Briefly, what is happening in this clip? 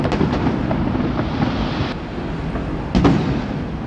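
Aerial fireworks bursting: a dozen or so sharp bangs at irregular intervals, over a steady background rumble of further bursts.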